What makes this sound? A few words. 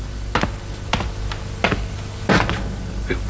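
footsteps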